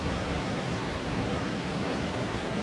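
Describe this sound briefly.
Steady rushing of a waterfall and valley stream: a continuous even roar of falling water with no other sounds.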